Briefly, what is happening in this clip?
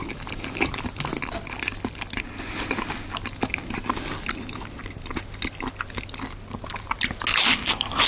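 Close-miked biting and chewing of crispy breaded chicken schnitzel: steady wet chewing with crunchy crackles.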